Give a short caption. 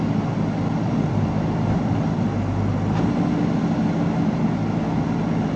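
JCB 3DX backhoe loader's diesel engine running steadily under hydraulic load as the backhoe arm digs and swings, its note shifting a few times as the load changes. A few faint knocks of stone or bucket come through.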